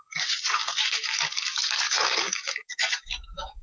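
Foil wrapper of a hockey card pack crinkling as it is torn open by hand, a dense crackle lasting about two and a half seconds, followed by a few light clicks.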